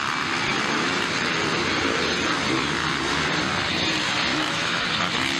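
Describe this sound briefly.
A pack of motocross bikes racing, many dirt bike engines revving up and down over one another as they accelerate through the turns.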